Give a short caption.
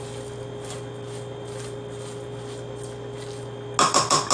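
Hands kneading a rice-and-fish mixture in a stainless steel bowl, faint soft mixing strokes over a steady low hum.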